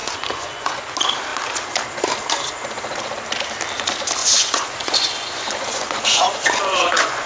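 Scattered light knocks and footsteps on a hard tennis court, irregular and fairly quiet, with faint voices in the distance near the end.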